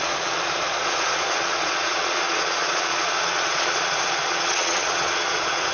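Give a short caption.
LiAZ-5256.25 city bus's diesel engine running steadily, heard from inside the passenger cabin.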